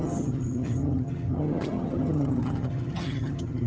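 Engine of a BMW E46 touring drift car, built to about 700–800 hp, heard from inside its cabin. The revs rise and fall several times, then hold steady about three seconds in.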